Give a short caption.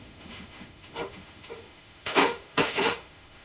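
Metal spatula scraping and knocking against a metal kadhai while stirring leafy greens.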